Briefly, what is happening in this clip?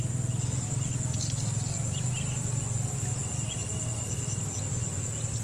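Insects, likely crickets, trilling in a steady high buzz, over a low steady rumble, with a few faint short chirps.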